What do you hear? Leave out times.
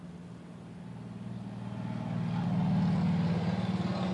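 A motor vehicle driving past.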